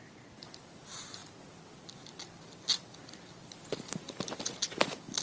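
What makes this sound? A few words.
dog footsteps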